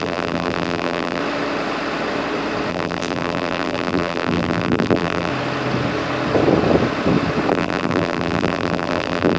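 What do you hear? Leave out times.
CAT 320D hydraulic excavator's diesel engine running, with uneven surges as the boom swings the loaded bucket.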